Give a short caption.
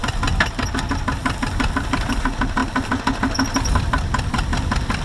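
Two-wheel walking tractor's single-cylinder diesel engine idling with a steady, rapid knocking chug.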